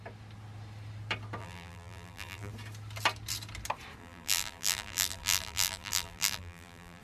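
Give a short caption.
A ratchet clicking in three short runs of quick clicks as the differential fill plug is wound back in, over a low steady hum.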